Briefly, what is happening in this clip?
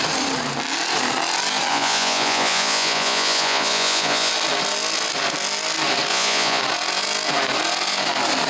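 Several classic Ford Mustang V8 engines being revved together, their pitches overlapping and repeatedly rising and falling.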